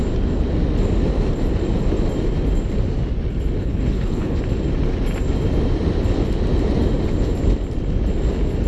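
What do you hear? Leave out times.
Wind buffeting the camera microphone, mixed with tyre rumble and rattle from a mountain bike rolling fast down a dirt trail.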